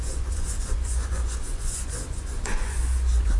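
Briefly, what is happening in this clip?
Felt-tip marker nib rubbing across paper in a series of short, quick strokes, sketching lines.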